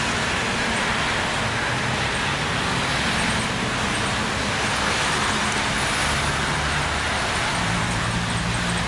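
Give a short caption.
Road traffic: a steady low hum of vehicle engines.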